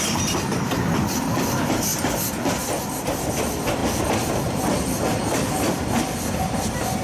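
Steam locomotive C12 66 and its passenger coaches rolling past, the wheels clicking over rail joints above a steady rumble.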